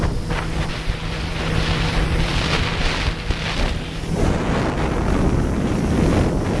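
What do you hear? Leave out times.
Motorboat engine running at speed under a rush of wind and water.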